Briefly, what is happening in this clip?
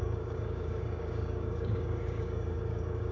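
Diesel engine idling with a low, steady rumble, heard from inside a vehicle cab during a gap in CB radio traffic.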